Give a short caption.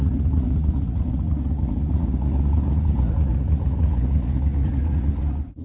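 The 5.3-litre LM7 V8 in a 1989 Chevy C1500, breathing through long-tube headers, a 2.5-inch equal-length dual exhaust with an X-pipe and Magnaflow Magnapack mufflers, running with a loud, deep, steady rumble at the side-exit tailpipes. After two cuts, the same truck is heard cruising on the road from a vehicle alongside, its exhaust a steady drone under wind noise.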